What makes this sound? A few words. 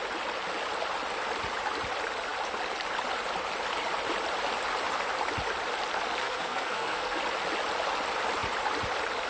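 running water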